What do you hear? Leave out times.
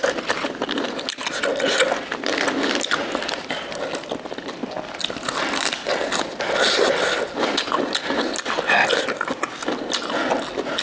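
Close-up chewing and crunching of fresh lettuce leaves, with wet mouth sounds and many quick crackling clicks throughout.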